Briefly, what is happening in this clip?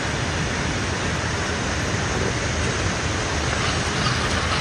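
Steady outdoor background hiss.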